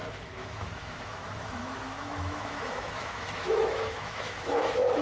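Butter and sugar caramel bubbling in a non-stick pan as a wooden spatula stirs it, with a few short, wavering pitched sounds over it, loudest near the end.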